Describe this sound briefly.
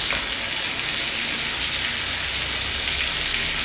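Tandoori-marinated chicken legs shallow-frying in a nonstick pan, the oil sizzling with a steady hiss. A few sharp knocks come from a wooden spatula turning the pieces.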